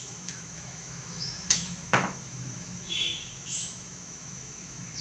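Marker pen writing on a whiteboard: two sharp taps about two seconds in, and several short, high-pitched squeaks as strokes are drawn.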